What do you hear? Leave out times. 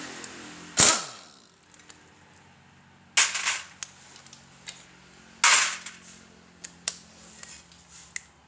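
Impact wrench with a 14 mm socket firing in five short bursts to loosen bolts, some bursts trailing off as the motor winds down, with small clicks of handling between.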